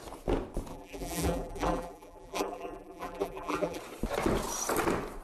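Cardboard packaging scraping and rustling as a long aluminium saw guide rail is slid out of its box, with several irregular knocks and thunks of the rail against the cardboard.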